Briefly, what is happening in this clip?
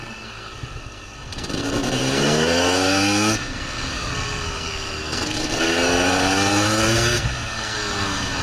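KTM 300 two-stroke supermoto engine heard from on the bike, rising in pitch through each gear with a quick drop at every shift.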